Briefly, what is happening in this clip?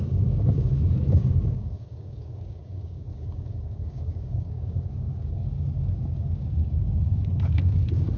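Low rumble of a Dacia Duster driving in heavy rain, heard from inside the cabin, with scattered clicks.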